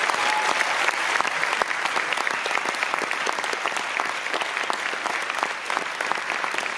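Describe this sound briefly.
An audience applauding, a dense, steady clapping of many hands that holds at an even level throughout.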